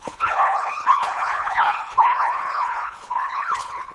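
A pack of deer hounds baying in long, overlapping, wavering howls, the sound of hounds running a deer on a dog drive. A few sharp clicks sound over the baying.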